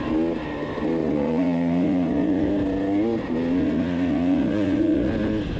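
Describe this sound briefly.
KTM dirt bike engine being ridden hard on a trail, its pitch climbing and dropping over and over with the throttle and gear changes.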